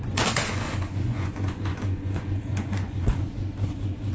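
Sharp clicks and taps of handling, the loudest about half a second in and a few fainter ones after, over a low hum that pulses a few times a second.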